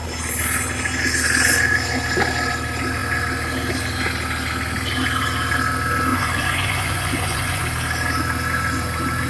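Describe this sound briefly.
BMW E39 2.8i's 2.8-litre straight-six (engine code 286S2) being started.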